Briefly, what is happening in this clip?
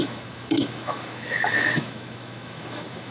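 Computer mouse clicking: a handful of sharp clicks at irregular intervals, some in quick pairs.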